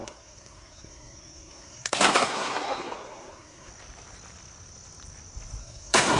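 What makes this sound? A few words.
shotgun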